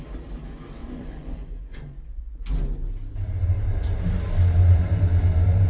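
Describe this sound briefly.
Lutz passenger elevator riding between floors.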